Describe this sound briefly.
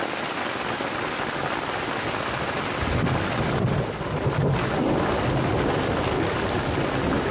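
Heavy hail and rain pelting the trees and forest floor in a loud, dense hiss.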